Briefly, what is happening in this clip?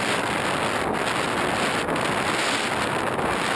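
Loud, steady rush of airflow over the microphone of an onboard GoPro on an X8 FPV plane in flight.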